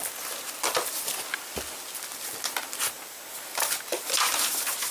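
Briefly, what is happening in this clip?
Paper rustling and pages turning as books and loose printed sheets are handled and leafed through, a run of quick, irregular crinkles and flicks.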